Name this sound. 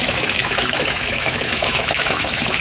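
water splashing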